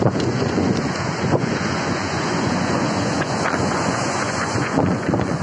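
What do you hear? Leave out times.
Stormy sea surf breaking and washing over the shore in a loud, continuous roar, with heavy wind noise on the microphone.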